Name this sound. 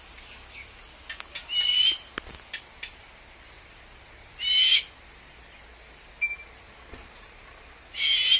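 owl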